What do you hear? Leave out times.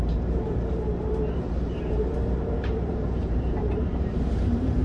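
Keikyu 1500 series field-chopper-controlled electric train pulling away, heard from inside the car: a steady low rumble.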